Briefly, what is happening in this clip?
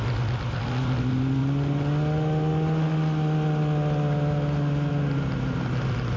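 Arctic Cat snowmobile engine running while the sled rides along the trail, its pitch falling as the throttle is eased off and rising again as it is opened.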